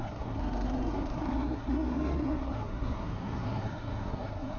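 Motorcycle engine running under throttle as the bike picks up speed on a dirt track, a steady low engine note with a haze of road and wind noise over it.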